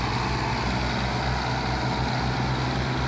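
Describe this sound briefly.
Massey Ferguson 360 tractor's three-cylinder diesel engine running steadily under heavy load, hauling a trolley piled with sugarcane.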